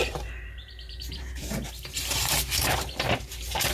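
A faint bird chirping repeatedly in the background during the first half, then the rustle and light knocks of paper book pages being handled on a tabletop. The handling sounds are sharpest near the end.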